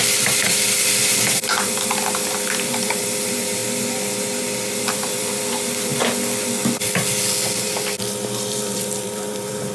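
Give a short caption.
Chopped onion, ginger, garlic and chilli sizzling in sesame oil in a frying pan, stirred with a wooden spatula that knocks now and then against the pan.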